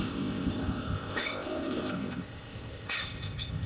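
A flatbed tow truck's engine runs steadily, powering the winch that drags the car toward the bed, with two short high metallic squeals from the winch cable and hooks.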